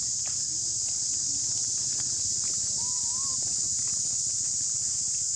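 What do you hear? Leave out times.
Loud, steady high-pitched insect chorus drowning the scene, with a few short rising-and-falling calls and indistinct voices underneath.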